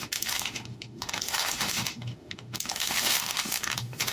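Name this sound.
snack wrapper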